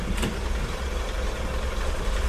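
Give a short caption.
Heritage first-generation diesel multiple unit running into a station, its underfloor diesel engines running with wheel noise on the rails.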